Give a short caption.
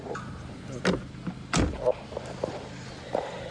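Handling noise from a phone held inside a car: rustling and rubbing against clothing, with scattered sharp clicks and knocks over a steady low hum.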